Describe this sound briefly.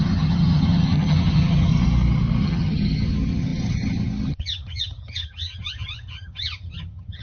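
A motor vehicle passes.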